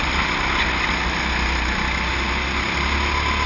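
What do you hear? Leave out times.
Go-kart engine running at speed, heard from a camera mounted on the kart.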